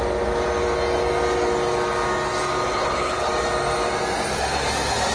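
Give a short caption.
Recorded train sound played over a hall's loudspeakers: a steady rumble with several held tones over it and a faint rising whine.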